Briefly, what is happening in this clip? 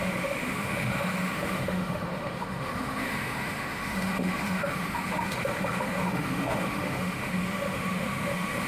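Bathroom sink tap running steadily into the basin.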